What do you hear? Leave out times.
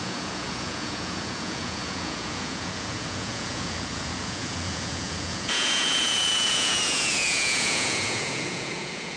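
Aircraft engines across edited spotting clips. First a Boeing 747's four jet engines on climb-out.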